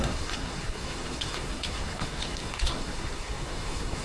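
Computer keyboard typing: a string of key clicks as a search query is typed, finishing with the Enter key.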